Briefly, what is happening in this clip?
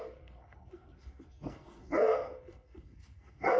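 A dog barking.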